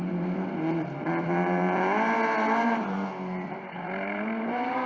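Rally car engine revving hard under acceleration. Its pitch climbs, sags for a moment about three seconds in, then climbs again.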